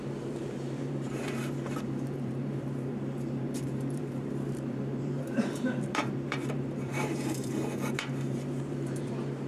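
A small round gold metal tin picked up and handled, giving a few light metallic clicks and clinks between about five and a half and eight and a half seconds in, over a steady low background hum.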